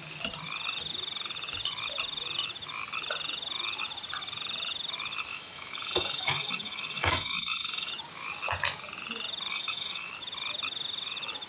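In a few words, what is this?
keyboard clicks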